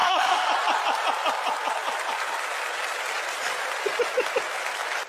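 Theatre audience laughing and applauding at a stand-up comedy punchline, the clapping and laughter slowly dying down, with a last small burst of laughter about three and a half seconds in.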